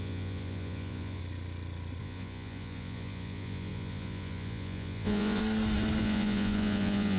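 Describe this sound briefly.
Sport motorcycle engine running at steady road speed.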